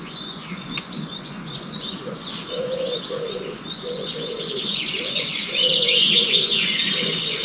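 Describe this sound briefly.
Small birds chirping and calling in many short, high notes, heard from inside a nestbox.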